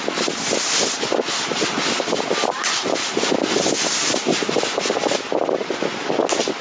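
A long metal palette knife scraping and tapping as it spreads and smooths soft icing on a cake: a run of short, irregular scrapes and clicks.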